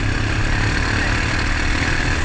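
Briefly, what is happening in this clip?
Honda ATV single-cylinder engine running at a low, steady note.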